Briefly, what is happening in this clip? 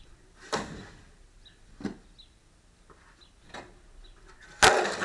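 Snow shovel scraping over the ground and knocking against a tractor's metal front-loader bucket as snow is tossed in: several separate scrapes and knocks.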